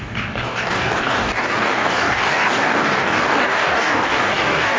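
Theatre audience applauding, building over the first second or so into steady, loud clapping.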